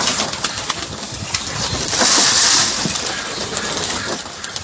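A flock of domestic pigeons cooing and flapping their wings, with a loud flurry about two seconds in.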